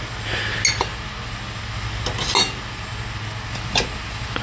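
Vases being handled on a store shelf, clinking against each other: a few sharp, separate clinks spread over a few seconds, the loudest two under a second and about two and a half seconds in.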